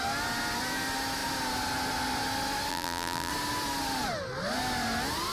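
Brushless motors and ducted propellers of a GEPRC Cinelog 35 cinewhoop FPV drone, heard from its onboard camera: a loud, steady whine that drops sharply in pitch about four and a half seconds in as the throttle is chopped, then rises back up as power comes back on.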